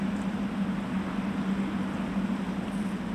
Utena, Lithuania, wind in cell tower
strong wind playing in cell tower